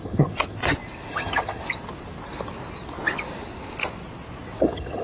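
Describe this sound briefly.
Scattered light knocks and clicks of fishing gear and paddle handled aboard a small kayak.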